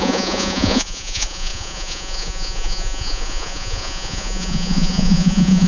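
Crickets chirping at night, a high pulsing trill about twice a second. From about four and a half seconds in, a low rumble swells in underneath and grows louder.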